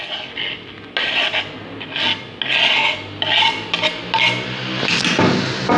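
Knife blade scraping diced tomato across a wooden cutting board into a bowl, in a series of irregular scraping strokes, with a few sharper knocks near the end.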